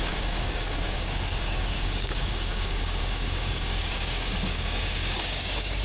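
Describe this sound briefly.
Car driving on a wet road, heard from inside the cabin: steady low engine and road rumble with tyre hiss.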